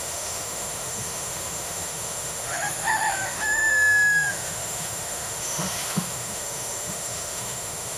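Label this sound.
rooster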